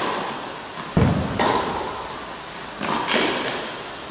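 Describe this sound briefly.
Tennis serves.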